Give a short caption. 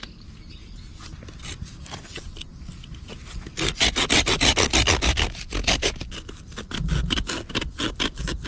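Dry wood being scraped and rubbed while firewood is gathered.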